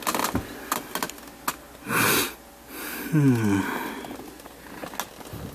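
A man's sniff about two seconds in, then a brief falling 'hmm' of voice, with scattered light clicks and taps from handling the exposed gear-shifter assembly and its plastic trim.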